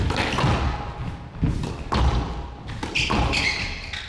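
Squash rally on a glass court: several sharp hits of racket and ball against the walls, with heavy footfalls and a high shoe squeak near the end.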